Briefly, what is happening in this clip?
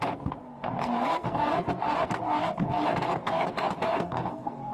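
Nissan GT-R engine being revved repeatedly, its exhaust crackling with rapid, irregular pops and bangs as it spits flames.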